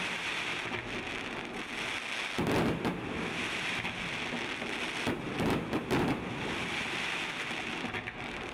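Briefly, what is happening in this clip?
A 100-shot display fireworks cake with 30 mm tubes firing in a W-shaped pattern: a continuous dense stream of launches and bursts.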